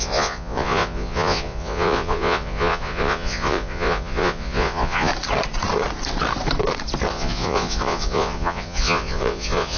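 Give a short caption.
Close-miked crunching and chewing of matcha-powdered ice.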